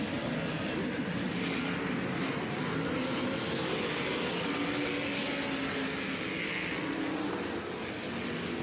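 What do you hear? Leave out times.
A pack of winged dirt-track sprint cars racing at full throttle, with several V8 engines at once rising and falling in pitch as they power through the turns.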